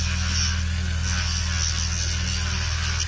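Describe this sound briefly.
Corded rotary tool running at speed with a steady motor whine, grinding a groove into a small carbon motor brush for a Mercedes auxiliary heater pump.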